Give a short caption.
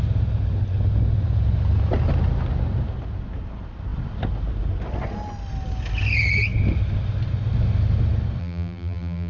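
Ford F-150 pickup's engine running as the truck plows snow.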